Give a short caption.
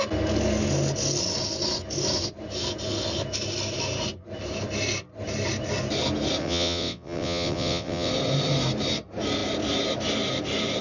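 A gouge cutting a spinning wooden blank on a wood lathe: a continuous rasping, scraping cut as shavings peel off, broken by many brief gaps.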